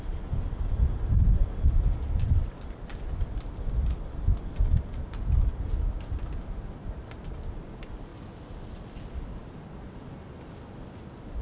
Berlin: Vermessungspunkt Friedelstraße / Maybachufer - Klangvermessung Kreuzkölln ::: 01.04.2011 ::: 01:18
1 April, ~01:00